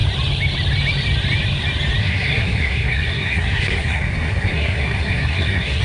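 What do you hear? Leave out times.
A large flock of shorebirds calling in flight: a continuous chatter of many short, overlapping chirps, over a steady low rumble.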